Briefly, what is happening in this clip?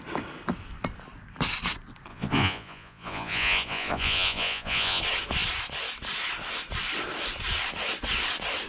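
Hand pump inflating an inflatable stand-up paddleboard through its hose: rapid, even pumping strokes of rushing air.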